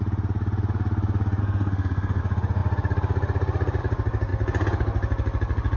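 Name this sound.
ATV engine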